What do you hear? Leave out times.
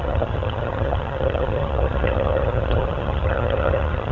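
Underwater sound picked up by a camera below the surface: a steady, muffled hum with a low rumble underneath and scattered faint clicks.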